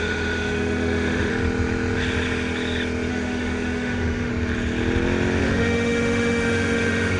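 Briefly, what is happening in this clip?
Can-Am Outlander 1000 XT-P ATV's V-twin engine running under way.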